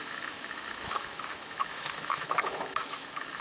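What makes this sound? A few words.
footsteps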